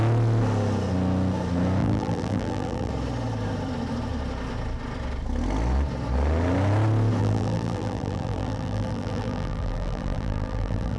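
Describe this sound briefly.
Scania 124L 440's 12-litre straight-six diesel revved repeatedly while standing, heard close to its exhaust outlet.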